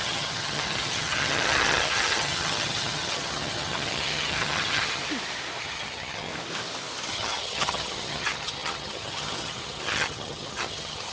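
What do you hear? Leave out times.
Wind rushing over a head-mounted microphone, mixed with skis hissing and scraping on groomed snow while skiing downhill.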